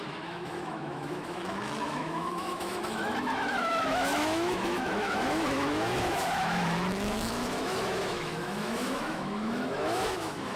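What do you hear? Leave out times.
Drift cars sliding together, their engines revving up and down again and again over tyre squeal.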